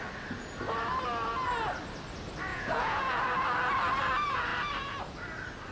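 Birds calling in woodland: two long, wavering calls, the first about half a second in and the second from about two and a half to four and a half seconds in, with short chirps over them.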